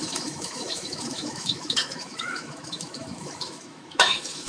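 Minced garlic sizzling in hot oil in a wok, a steady crackling hiss. Near the end a spatula strikes and scrapes the wok twice.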